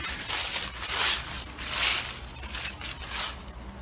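Footsteps crunching through dry fallen leaves, about one step a second.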